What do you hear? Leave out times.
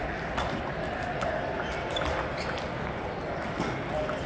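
Table tennis ball clicking off paddles and the table, over the steady hubbub of a large hall full of matches and voices.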